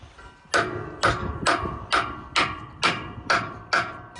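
Eight sharp metallic clicks at an even pace of about two a second, each ringing briefly: hand-tool work on the steel drive assembly of a wheel line irrigation mover while a new hydraulic motor is fitted.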